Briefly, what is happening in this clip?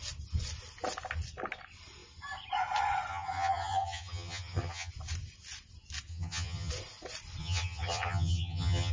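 A kitchen knife slicing kernels off a corn cob, with many short crisp cutting clicks as the blade works down the cob.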